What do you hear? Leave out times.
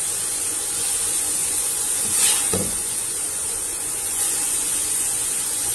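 Chopped cabbage, capsicum and carrot sizzling in hot oil in a large metal pot as they are stir-fried with a spatula: a steady hiss.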